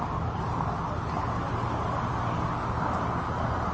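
Steady outdoor background noise with a low hum of road traffic.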